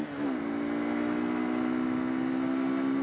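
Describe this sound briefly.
Hero Xtreme 200R's single-cylinder 200 cc carburetted engine pulling hard.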